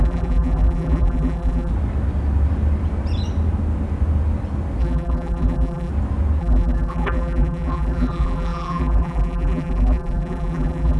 Balls Head Reserve, Balls Head Drive, Waverton NSW, Australia - Balls head lookout - morning on the harbour
Recorded with 4060s hanging from the guard rail at the lookout point of this reserve.. the harbour and city are a bustling backdrop to this beautiful location - DPA 4060s, custom preamps, H4n